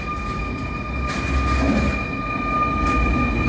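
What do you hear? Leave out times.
SNCF TER regional train running past close by along a station platform: the rumble of wheels on rail grows louder as it comes alongside, with clicks over the rail joints and a steady high-pitched squeal.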